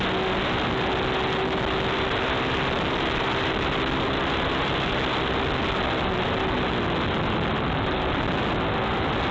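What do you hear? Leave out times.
125cc four-stroke pit bike engine running under way, its pitch rising and falling as the throttle is worked, over a constant rush of noise.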